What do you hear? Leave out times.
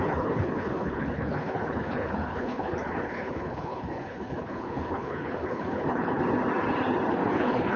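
Steady rushing rumble of distant vehicle noise.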